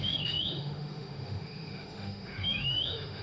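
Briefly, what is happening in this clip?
Black-capped babbler whistling.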